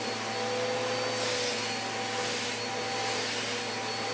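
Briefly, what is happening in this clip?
Vacuum cleaner running steadily with a slightly wavering whine, its crevice nozzle being drawn over a cat's fur.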